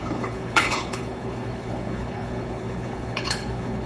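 Light metal clicks of a canning lid being picked up from a china bowl with a magnetic lid wand and set on a glass jar's rim: a couple of clicks about a second in and another couple near the end.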